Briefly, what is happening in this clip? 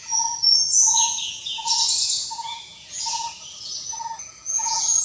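Several birds calling, with many short high-pitched chirps and whistles throughout.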